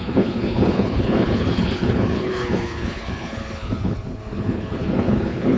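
Single-engine propeller fighter plane flying overhead, a steady engine drone whose pitch slides down around the middle as it passes.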